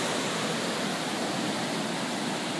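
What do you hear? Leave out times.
Ocean surf breaking and washing up the beach, a steady rush with no pauses.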